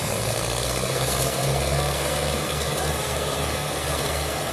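Belarus tractors' diesel engines working hard under heavy load, pulling a loaded sugarcane trolley, blowing black smoke: a loud, steady low rumble.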